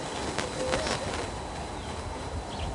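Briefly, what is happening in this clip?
Steady outdoor background hiss.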